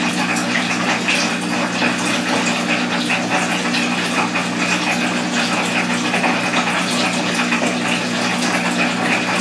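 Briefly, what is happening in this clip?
Steady rushing, water-like noise over a low, even hum.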